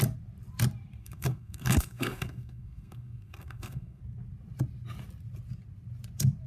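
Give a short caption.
Fingers poking and squishing fluffy slime, making irregular sharp clicks and wet pops.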